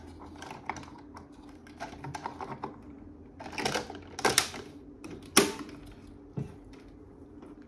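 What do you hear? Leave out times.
Irregular sharp clicks and knocks of hard plastic as toy washing machines are handled: small round doors opened and shut, tops pressed, the toys set down on a wooden table.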